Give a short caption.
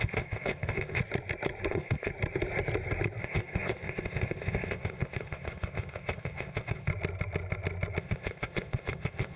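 A motor heard underwater.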